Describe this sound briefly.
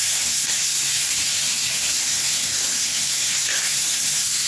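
Sliced potatoes sizzling in oil in a nonstick frying pan while a steel spoon stirs and scrapes them around the pan: a steady frying hiss with light scraping.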